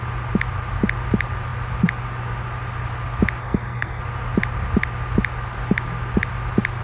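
Short light clicks, about two to three a second at uneven spacing, over a steady low hum and a faint steady high tone.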